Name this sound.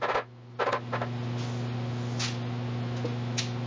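power tool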